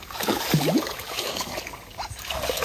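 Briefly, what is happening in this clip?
Two pet otters playing in a pool: irregular water splashing and sloshing, with short otter calls now and then.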